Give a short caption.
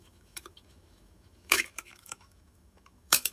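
Cookware and utensils being handled, with scattered clinks and knocks.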